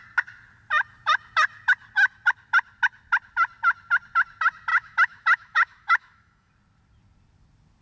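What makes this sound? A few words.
turkey call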